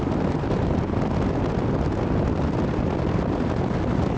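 Steady rush of vehicle noise at highway speed, recorded from a moving car with motorcycles riding alongside: road and wind noise with the bikes' engines mixed in, with no single engine standing out.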